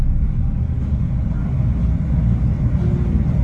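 Steady low rumble with a faint hiss above it, from a running electric pedestal fan.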